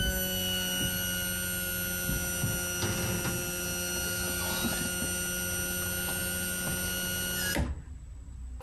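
RV slide-out motor running with a steady electric hum, drawing the slide mechanism in a couple of inches. It cuts off after about eight seconds with a short knock.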